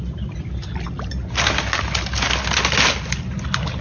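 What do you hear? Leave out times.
Footsteps wading through shallow water, with irregular splashing and sloshing, over a steady low rumble.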